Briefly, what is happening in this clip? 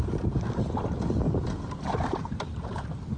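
Small Honda step-through motorcycle engine running steadily at a low rumble.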